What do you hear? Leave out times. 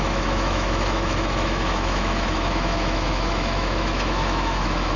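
Komatsu D20P bulldozer's diesel engine running steadily.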